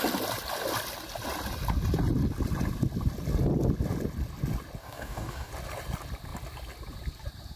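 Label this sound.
water sloshing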